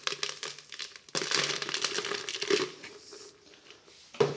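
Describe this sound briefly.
Crumbled dry dog kibble rustling and rattling as it is poured and sifted by hand in a plastic bucket.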